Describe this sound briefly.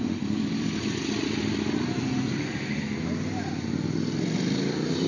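Motorcycle engine pulling away and accelerating.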